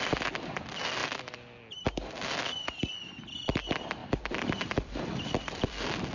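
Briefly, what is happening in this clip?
A fireworks finale: consumer fireworks going off in a rapid barrage of bangs and crackles.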